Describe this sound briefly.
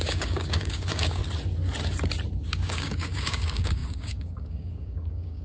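Baseball cards in plastic sleeves and hard plastic holders rustling and clicking against each other as a hand digs through a plastic storage bin, over a steady low rumble from the phone being handled.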